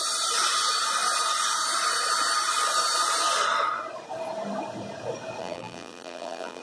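Sliding table panel saw cutting through a white cabinet board: a loud hissing cut over a steady blade whine. The cut ends about three and a half seconds in, and the saw runs on more quietly, its blade spinning free.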